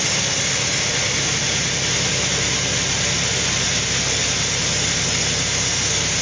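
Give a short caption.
Band sawmill running and cutting lengthwise through a large albasia log.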